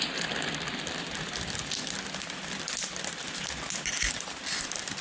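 Rain falling on a wet wooden plank deck: a steady hiss with irregular sharp ticks of drops landing close by.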